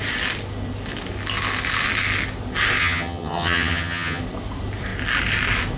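Charcoal Everyday brass double-edge safety razor, fitted with a Gillette 7 O'Clock Black blade, scraping through lathered stubble in a series of faint, short, raspy strokes, about one a second.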